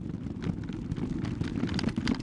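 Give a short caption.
Low rumble and crackle of handling and wind noise on a handheld camera's microphone as it is carried along.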